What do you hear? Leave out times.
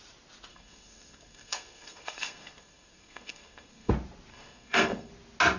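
A long metal spirit level knocking against the cast-iron table top of a cabinet saw as it is moved and set down. A few faint clicks come first.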